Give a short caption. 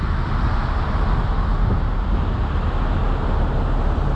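Steady road noise from a car driving along a multi-lane road: tyre and wind rush over a heavy low rumble, swelling and easing now and then as other traffic goes by.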